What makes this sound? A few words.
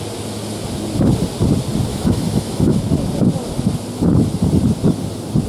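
wind noise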